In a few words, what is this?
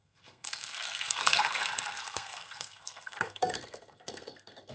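egg peeling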